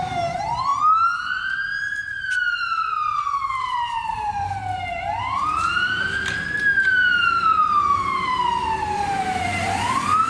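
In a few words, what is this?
siren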